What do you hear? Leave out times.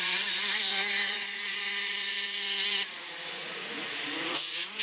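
An engine revving in three long bursts.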